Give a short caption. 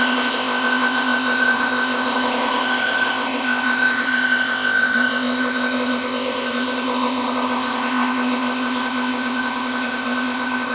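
A Colorado Bee Vac bee vacuum's motor running steadily with a constant hum, its hose sucking up honeybees from an exposed comb.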